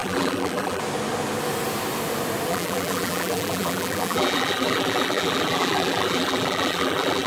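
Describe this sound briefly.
Gas blowtorch flame burning steadily, heating a fluxed brass end fitting on a gas-tank tube for silver soldering.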